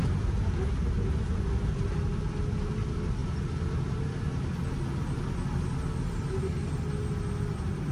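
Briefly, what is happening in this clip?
Bus diesel engine running steadily under load, heard from inside the cabin: a deep drone with a faint whine slowly rising in pitch.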